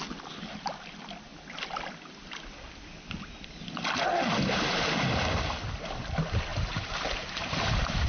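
Person in chest waders lunging through shin-deep river water to spear a gar: a sudden burst of splashing about four seconds in, then continued sloshing as he wades on.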